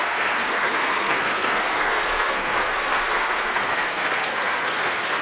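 Live audience applauding: steady, dense clapping that begins to die down at the very end.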